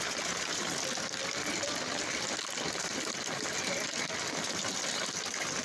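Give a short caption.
Heavy monsoon rain falling steadily onto a flooded street, with many sharp close raindrop hits.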